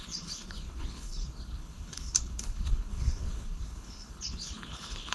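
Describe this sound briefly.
Birds chirping and calling in riverside scrub, with a buzzy trill that comes back several times and a few sharp clicks, over a steady low rumble.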